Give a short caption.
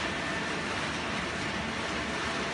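Fully automatic horizontal cardboard baling press running.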